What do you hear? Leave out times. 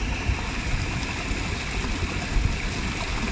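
Steady rush of falling, splashing water, like a small waterfall or stream.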